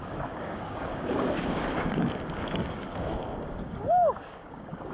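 Sea water sloshing and splashing around an action camera held at the water's surface, muffled, with wind buffeting the microphone. About four seconds in there is a brief rising-and-falling tone, the loudest moment.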